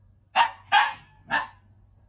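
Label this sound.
dog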